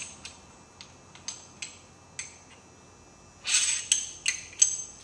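Rifle parts clicking and clinking against a steel bench vise: a scattering of light, sharp clicks, then a brief scraping clatter with a few ringing metal clinks a little before four seconds in.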